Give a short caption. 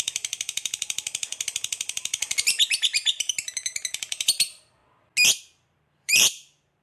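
Fischer's lovebird giving a long ngekek.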